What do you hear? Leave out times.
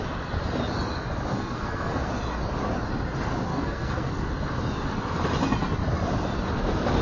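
Florida East Coast intermodal freight train, with double-stack containers and highway trailers on flatcars, rolling steadily past the grade crossing: continuous wheel-on-rail noise and rattling cars.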